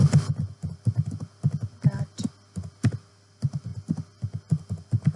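Typing on a computer keyboard: quick, irregular key clicks in short runs with brief pauses, as a sentence is typed into a text box.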